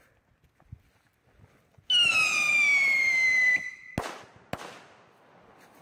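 Whistling firework set off low to the ground: about two seconds in, a loud whistle falls steadily in pitch for under two seconds over a hiss, then two sharp bangs about half a second apart. It goes off without rising into the air.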